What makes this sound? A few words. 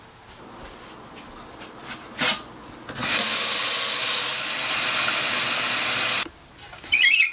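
water tap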